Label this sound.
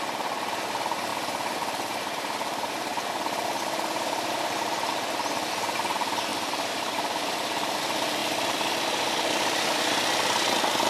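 ATV engine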